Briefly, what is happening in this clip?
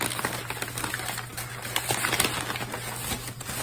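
Newspaper packing crinkling and rustling as it is pulled open by hand.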